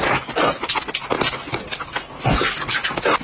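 A person eating noodles with chopsticks: slurping and chewing mouth noises, mixed with short sharp clicks and knocks.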